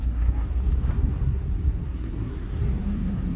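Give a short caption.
Motor vehicle running: a steady low engine and road rumble.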